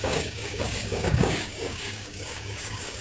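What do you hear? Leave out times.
Whiteboard duster rubbing across a whiteboard in irregular strokes, wiping it clean.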